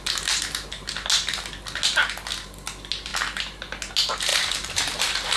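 A small packet of trifle sprinkles crinkling and crackling as it is picked at, bitten and pulled at by hand, refusing to tear open: scattered faint crackles with a few sharper ticks.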